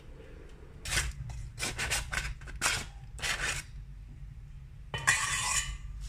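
A table knife scraping soft butter off its paper wrapper into a stainless steel bowl: a quick series of short scrapes, then one longer, louder scrape near the end.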